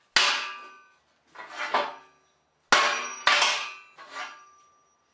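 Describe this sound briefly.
Hammer blows on a red-hot railroad spike over a steel block, about eight quick strikes with a ringing tone.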